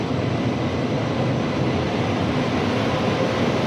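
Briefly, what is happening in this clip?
Rhaetian Railway train with panoramic cars rolling past along the platform, a steady loud rumble of wheels on rails.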